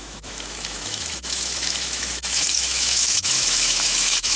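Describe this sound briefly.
Hot oil sizzling as flour-coated fine bangamary fish deep-fry in a pan.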